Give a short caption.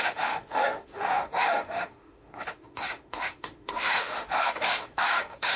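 A spoon stirring and scraping a thick, sticky rice-and-pasta mixture around a metal skillet: rasping scrape strokes in two longer spells, with runs of quick clicking strokes between them. Kissing "mwah" sounds are mixed in.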